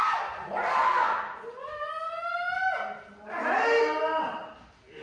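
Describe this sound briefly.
Kendo fencers' kiai: a series of long, drawn-out shouted cries from several voices, overlapping, sliding up and down in pitch.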